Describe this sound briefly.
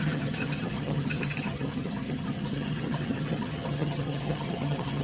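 Meat grinder running steadily, grinding chocolate-coated candies, with a constant hum and scattered crunching clicks.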